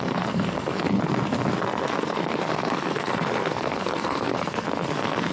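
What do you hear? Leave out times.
Steady rain falling, a dense, even patter of countless drops with no let-up.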